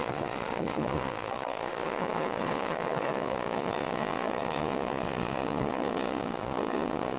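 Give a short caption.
Seibu 3000-series electric commuter train pulling away from the platform.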